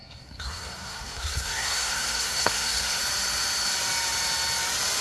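DeWalt cordless drill-driver with a Phillips bit driving a screw into the bottom of a metal electrical box on a wall. The motor whine starts about half a second in and runs steady, its pitch dipping and shifting a little, with one sharp click near the middle.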